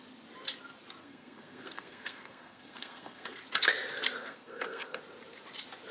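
Light clicks and knocks of a small plastic RC crawler being handled and turned over in the hand, with a louder cluster of clatters about three and a half seconds in.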